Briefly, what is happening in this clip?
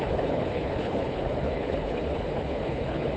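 Steady low rumble and wash of surf surging against rocks, with the low hum of an idling boat engine underneath; no distinct events.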